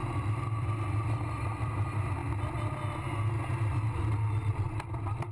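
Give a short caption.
Rally car at speed on a dirt and gravel stage, heard from inside the cockpit.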